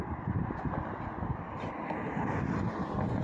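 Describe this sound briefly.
Outdoor street noise.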